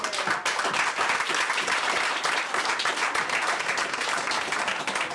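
A roomful of people applauding, many hands clapping densely and steadily.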